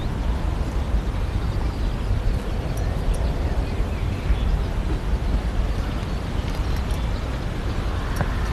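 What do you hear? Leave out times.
Open-pasture ambience: steady wind rumbling on the microphone, with faint bird chirps now and then.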